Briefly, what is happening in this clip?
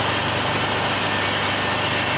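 Detroit Diesel engine and the running Frick circular sawmill it drives, with a steady mechanical hum and a spinning-blade whir.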